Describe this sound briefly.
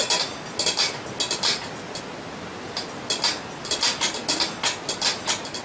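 Cat pawing inside a stainless steel bowl: quick, irregular metallic clinks and scrapes of claws and paw against the steel.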